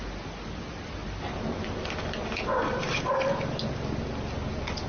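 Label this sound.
dog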